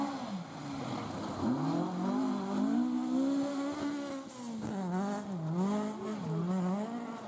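Rally car engine being driven hard. Its note rises and falls again and again, with quick drops and climbs that come closer together in the second half.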